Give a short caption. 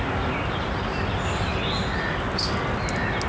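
Steady outdoor nature ambience: an even rushing noise with birds chirping briefly now and then.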